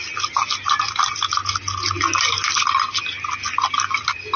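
Twin metal beaters whisking a thin besan batter in a stainless steel bowl, a rapid run of clicks and scrapes as the blades knock against the bowl.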